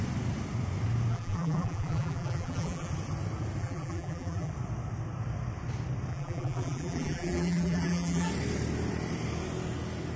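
Steady low outdoor rumble with no distinct events, swelling a little about seven and a half seconds in.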